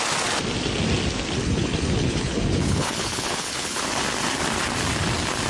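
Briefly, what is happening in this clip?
Heavy rain pouring down in a thunderstorm.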